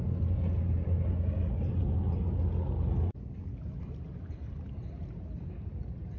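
Wind buffeting a phone microphone on open water, a loud low rumble; about three seconds in it cuts abruptly to a quieter, steady wash of wind and water around a kayak.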